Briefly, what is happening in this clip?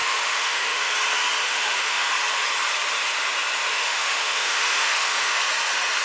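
Chainsaw cutting into a large block of ice, running steadily at full speed with a high, hissing cut.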